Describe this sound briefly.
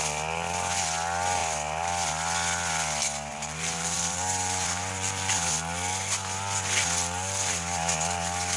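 Petrol brush cutter running at working speed while clearing undergrowth. Its engine pitch rises and falls again and again as it cuts into the growth.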